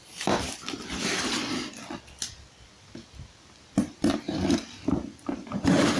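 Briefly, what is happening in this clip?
Cardboard box being handled and opened by hand, with scattered knocks and scrapes of the cardboard.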